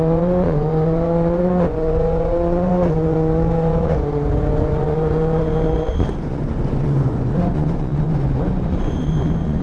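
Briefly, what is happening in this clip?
Yamaha Tracer 900 GT's inline three-cylinder engine pulling away from low speed, its note rising through several quick upshifts.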